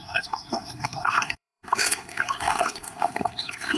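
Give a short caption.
Water sloshing and splashing in a metal bowl as hands squeeze and knead soaked tofu skin. Before it come soft clicks with a faint, evenly repeating high ticking, and the sound cuts out briefly just before the splashing starts.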